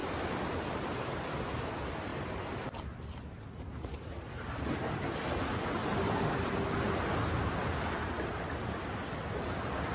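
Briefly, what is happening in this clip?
Ocean surf washing against the boulders of a rock jetty, with wind on the microphone.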